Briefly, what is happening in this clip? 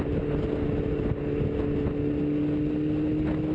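Motorcycle engine cruising at motorway speed, droning steadily under heavy wind rush on the microphone.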